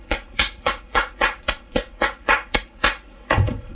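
One person clapping her hands, about a dozen sharp claps at roughly four a second, stopping about three seconds in and followed by a brief muffled sound.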